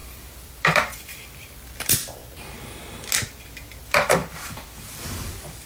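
A handful of short, sharp clicks, some in quick pairs, about a second apart, made while the small glass spirit burner of a model Stirling engine is being lit.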